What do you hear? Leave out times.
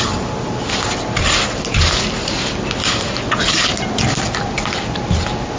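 Rubber spatula mixing granulated sugar into softened cream cheese in a glass bowl: repeated gritty scraping and rubbing strokes against the glass, with a few light clicks.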